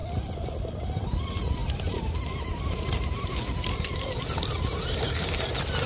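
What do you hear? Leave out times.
FTX Hi-Rock 1/10-scale RC crawler's electric motor and gears whining, the pitch rising and falling with the throttle, over a rough crunching of loose stones under the tyres. The sound breaks off abruptly a few times and picks up again.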